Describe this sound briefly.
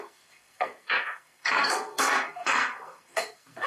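A spoon stirring chopped onion, pepper and tomato in a metal cooking pot: a run of irregular scrapes and knocks against the pot, some with a short metallic ring.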